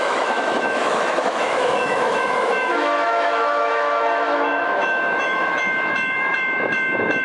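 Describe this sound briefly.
BNSF locomotive air horn sounding as the train approaches a grade crossing at speed.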